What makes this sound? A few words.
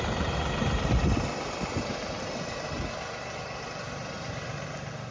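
tractor engine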